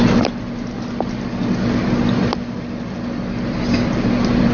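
A knock from the pot lid being lifted about half a second in, then chicken broth poured from a plastic tub into a pot of tomato stew, with faint liquid splashing. There is a sharp tick midway and a steady low hum underneath.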